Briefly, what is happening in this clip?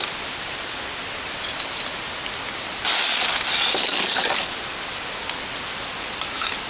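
Charcoal lumps being set and shifted with metal tongs in a kettle grill's bowl over twigs and crumpled paper. There are three short bouts of scraping, clinking and crinkling.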